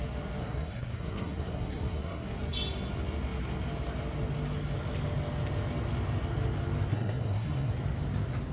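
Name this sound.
engine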